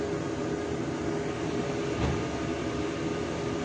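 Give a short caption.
Steady kitchen hum with several fixed tones, from a fan or appliance running, under a few sharp clinks of metal utensils against stainless steel.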